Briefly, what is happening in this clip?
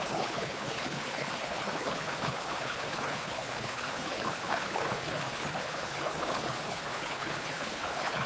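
Mountain stream babbling, a steady, even rush of water that runs on without a break.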